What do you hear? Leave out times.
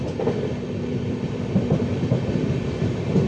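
Tamil Nadu Express passenger train running along the track: a steady rumble of the coaches with the clickety-clack of wheels over rail joints.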